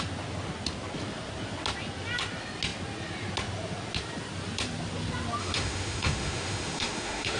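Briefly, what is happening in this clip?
Bolo knife chopping at a green bamboo pole laid against a stone.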